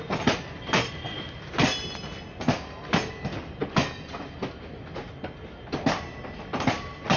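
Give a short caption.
Indian Railways passenger coaches rolling past on departure, their wheels clacking over the rail joints in groups of sharp knocks over a steady rumble, with a faint wheel squeal underneath.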